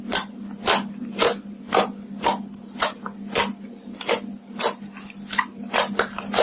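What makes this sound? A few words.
slime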